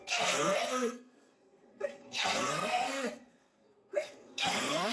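Three hoarse, breathy vocal outbursts from a person, each lasting about a second, with short pauses between them.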